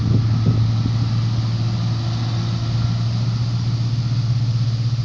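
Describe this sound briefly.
John Deere 955 combine harvester running steadily as it cuts wheat: a constant diesel engine hum under the rushing noise of the header and threshing works.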